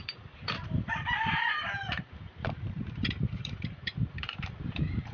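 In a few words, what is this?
rooster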